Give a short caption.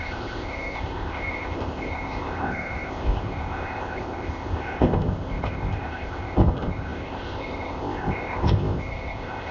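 Semi-trailer truck backing slowly: its reverse alarm beeps at a steady, even rhythm over the low running of the diesel engine, with a few short knocks in the later part.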